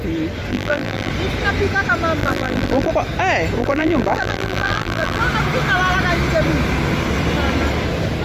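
Steady low rumble of street traffic under a woman's voice talking.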